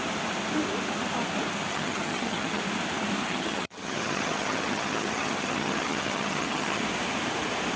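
Steady rush of water from a waterfall and mountain stream, cut off for an instant about three and a half seconds in.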